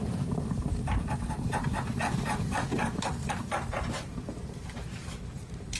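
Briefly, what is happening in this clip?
Beef and wild garlic leaves sizzling on a hot grill grate.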